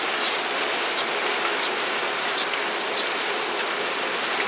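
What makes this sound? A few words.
ambient noise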